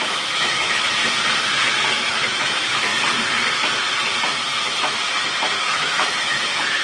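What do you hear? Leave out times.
Large belt-driven band saw ripping a long mango wood plank lengthwise: a loud, steady hiss of the blade cutting through the wood over the running machine, with a faint high whine and small ticks.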